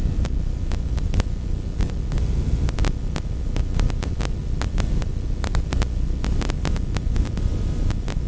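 A steady low rumbling hum, with many short sharp clicks and crackles scattered through it.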